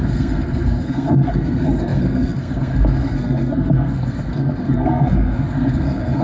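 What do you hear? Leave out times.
Starboard S-Type windsurf board sailing over chop: a steady rush of water and wind, broken by irregular thuds as the hull slaps the waves.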